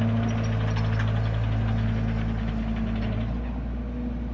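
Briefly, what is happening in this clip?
Eurocomach ES28.2ZT mini excavator's diesel engine running steadily as the machine tracks and works its arm.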